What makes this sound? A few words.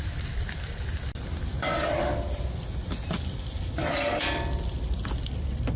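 frying food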